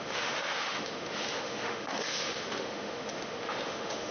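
Knife trimming fat off raw chicken wings on a plastic cutting board: soft, wet handling and cutting sounds, with a sharp tap about one and a half seconds in and a fainter one near the end.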